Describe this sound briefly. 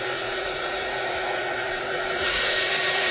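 Handheld craft heat gun running steadily, blowing hot air to dry sticky, glue-damp decoupage napkin pieces.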